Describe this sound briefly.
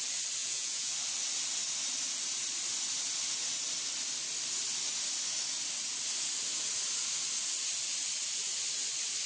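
Plaster spray gun on a Wagner PC 830 screw-pump plastering machine, hissing steadily as compressed air sprays plaster onto a concrete ceiling.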